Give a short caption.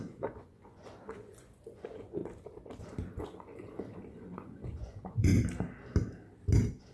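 Serrated table knife and fork clicking and scraping against a ceramic plate while cutting food.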